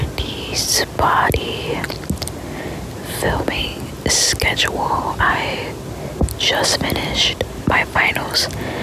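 A person whispering close to the microphone, in soft breathy phrases broken by many small clicks.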